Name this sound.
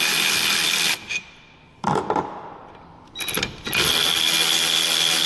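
electric ratchet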